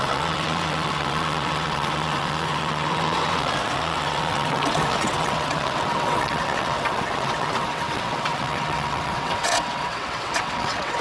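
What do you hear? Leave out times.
John Deere 5100R tractor's diesel engine running with a rotary tiller hitched behind.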